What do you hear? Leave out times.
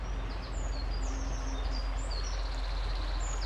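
Shallow stream babbling over stones, a steady rush of water.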